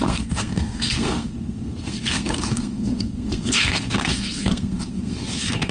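Pages of a glossy photo book being turned by hand: several soft paper swishes and rustles, the clearest about a second in and again around four seconds in.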